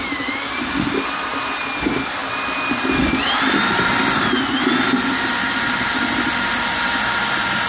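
Corded electric drill with a paddle mixer stirring thinset tile mortar in a plastic bucket: a steady motor whine whose pitch rises about three and a half seconds in and settles back down a second and a half later.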